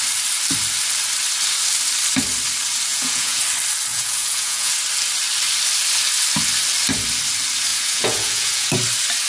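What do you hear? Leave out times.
Shredded cabbage with peppers, carrot and leek sizzling in oil in a frying pan while being stirred with a wooden spatula, which knocks against the pan several times.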